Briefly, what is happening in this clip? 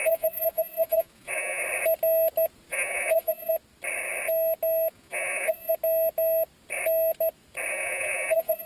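Slow Morse code (CW) from a Yaesu FT-817D transceiver: a single tone of about 650 Hz keyed on and off in dots and dashes, with short bursts of hiss between groups of characters.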